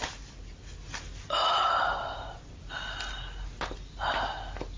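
A man's pained, heavy breathing: three loud gasping breaths, the strongest about one and a half seconds in, from someone wounded being settled back into bed.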